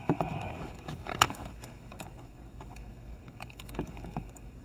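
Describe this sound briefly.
Scattered light clicks and taps.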